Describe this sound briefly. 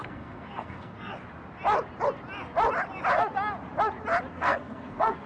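A dog barking in short, high-pitched yips, a dozen or more in quick runs, during protection bite-work with a decoy.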